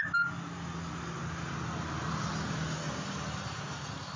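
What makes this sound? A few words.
vehicle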